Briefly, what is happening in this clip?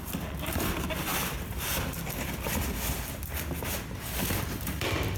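Packaging being handled and opened by hand: crinkling, tearing and scraping, with irregular sharp clicks and knocks.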